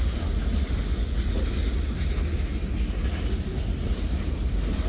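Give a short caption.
Freight cars of a manifest train (boxcars, tank cars and covered hoppers) rolling steadily past: a deep, even rumble of steel wheels on rail, with light wheel clatter over the rail joints.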